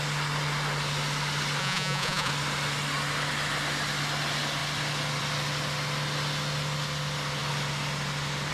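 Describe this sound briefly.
Mahindra Thar's engine held at steady revs while its wheels spin in deep wet sand.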